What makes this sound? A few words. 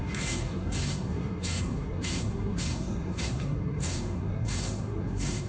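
spray can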